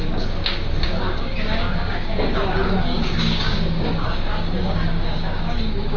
南寮村, Lüdao Township - In the restaurant
In the restaurant